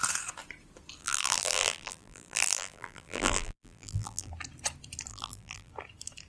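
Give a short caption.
Close-miked eating sounds.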